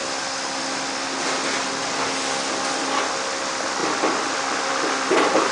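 Steady hiss with a faint low hum, with a few short metallic clicks from a wrench working the pulley nut of a corn thresher, the loudest about five and a half seconds in.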